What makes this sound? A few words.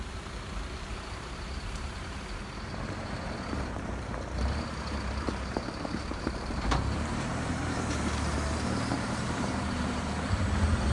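truck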